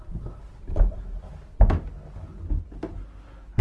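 Footsteps climbing steep wooden steps: five dull thuds, about one a second.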